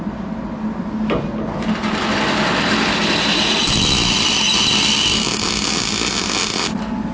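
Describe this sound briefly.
MIG welder arc crackling and hissing as a weld is laid on a steel accelerator pedal arm. It comes in several bursts.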